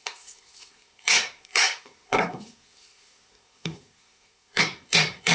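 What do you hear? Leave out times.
Hand work on an axe handle: a wood chisel pares a small hardwood wedge in short scrapes and taps.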